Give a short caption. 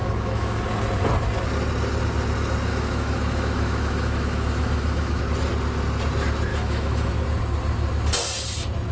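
Heavy engines of a Gradall telescoping-boom excavator and a dump truck running with a steady low drone while the excavator works its boom and bucket.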